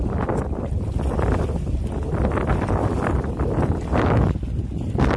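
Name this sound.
wind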